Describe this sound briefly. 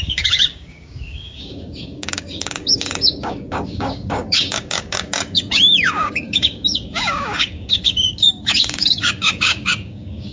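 Javan myna singing: long bouts of fast, harsh clicking chatter mixed with squawks and whistled notes, broken by a few short pauses.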